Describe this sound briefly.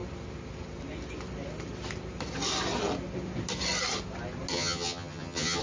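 A metal ladle stirring thick pork-blood stew in an aluminium wok, scraping the pan in irregular strokes.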